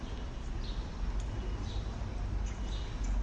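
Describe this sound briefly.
Street ambience: small birds chirping in short, repeated calls over a steady low rumble and a general murmur of the town.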